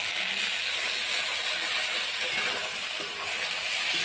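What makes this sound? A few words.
frying food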